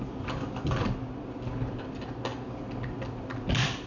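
Plastic DJI Phantom 4 flight battery scraping and clicking as it is slid into the drone's battery bay, with a louder click near the end as it seats.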